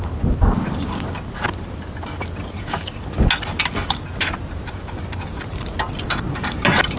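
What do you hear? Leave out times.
Small scattered clicks and rattles of hands handling an e-bike conversion kit's cables, plastic connectors and cable ties, with a few sharper snaps.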